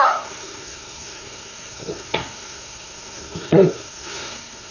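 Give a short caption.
Knocks, scrapes and rustles from a plastic rack tub and its bedding as a live rat is handled and scrabbles beside a ball python.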